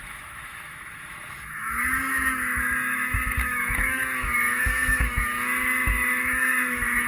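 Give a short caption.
Snowmobile engine revving: it rises and drops quickly, eases to a quieter stretch.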